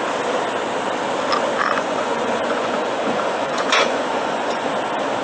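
Electric bakery deck oven being shut and set: a faint soft knock about a second in, then a single sharp metal click about three and a half seconds in, over a quiet steady hum.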